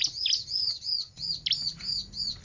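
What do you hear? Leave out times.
Bar-winged prinia (ciblek) singing.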